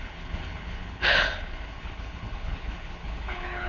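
Wind rumbling on the microphone, with a short loud rush of noise about a second in. From about three and a half seconds in, a train horn sounds a steady note.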